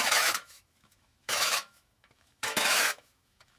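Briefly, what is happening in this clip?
A metal-bladed snow shovel scraping across snow-covered concrete.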